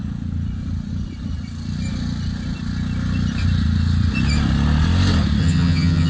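Honda TRX 250EX quad's single-cylinder four-stroke engine running as it is ridden across grass, getting louder and changing pitch with the throttle from about three seconds in.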